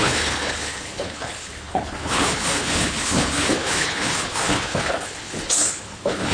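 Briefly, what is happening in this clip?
A cloth rubbing and wiping over a leather sofa's cushions in irregular strokes.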